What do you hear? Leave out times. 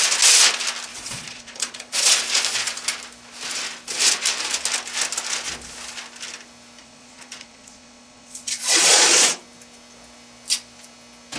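Masking paper rustling and crinkling while 3M masking tape is unrolled and pressed down, in irregular bursts.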